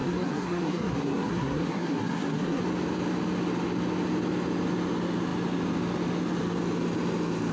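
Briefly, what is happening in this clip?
JCB 3DX backhoe loader's four-cylinder diesel engine running at a steady speed while the backhoe arm digs and swings wet soil.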